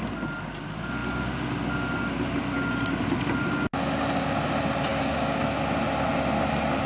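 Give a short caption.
Komatsu D39 crawler dozer's diesel engine running steadily, with its reversing alarm beeping in two stretches.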